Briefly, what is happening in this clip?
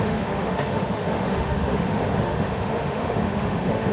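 LHB passenger coaches running at speed on the track, heard from on board: a steady rumble and rush of wheels on rail.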